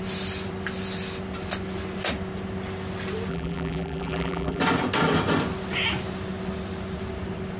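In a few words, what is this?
cat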